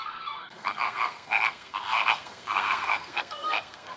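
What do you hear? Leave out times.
Frogs calling in a rapid series of short repeated croaks over a steady hiss.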